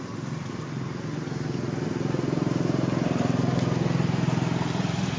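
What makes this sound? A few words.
vehicle engine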